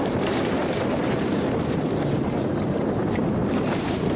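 Steady wind buffeting the microphone over the wash of sea water along a fishing boat's hull.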